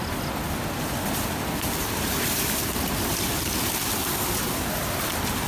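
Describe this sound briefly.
Steady rushing of a nearby waterfall.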